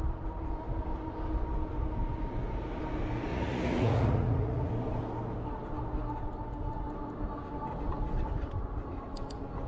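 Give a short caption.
Electric bike's motor whining at a steady pitch while cruising, over wind and road rumble.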